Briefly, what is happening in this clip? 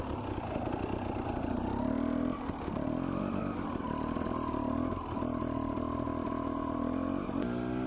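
Dirt bike engine running on a trail ride, its revs rising and falling with the throttle.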